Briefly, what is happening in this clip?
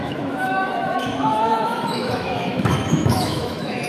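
Volleyball rally in a large sports hall: the ball is struck and feet hit the wooden court in sharp knocks, while women players call out in short shouts.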